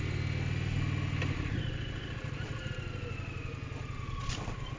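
Indian Challenger motorcycle's V-twin engine running at low speed on a dirt track; the engine note eases off about one and a half seconds in. A short clatter is heard near the end.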